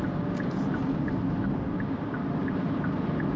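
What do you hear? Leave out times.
Steady low rumble of tyre and road noise inside the cabin of a Kia EV6 AWD GT-Line electric car cruising at motorway speed, with no engine sound. A faint, regular ticking comes and goes.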